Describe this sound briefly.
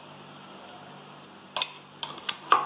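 Metal spoon clinking and scraping against a steel plate as green chilli paste is spooned onto raw chicken pieces: a handful of sharp clicks.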